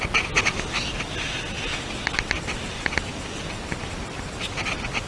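Rustling and scraping of a person squeezing through a narrow sandstone slot canyon, with a few sharp clicks near the middle, the loudest about two and a half seconds in.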